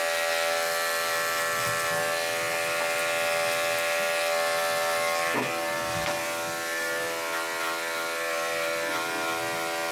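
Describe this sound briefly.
Corded electric dog clippers with a #40 blade running steadily.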